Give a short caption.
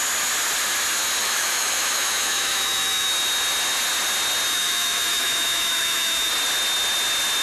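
Russian RU-19A-300 turbojet engine running steadily and loudly: a dense rush of exhaust and air noise under a high-pitched turbine whine that drifts slightly in pitch.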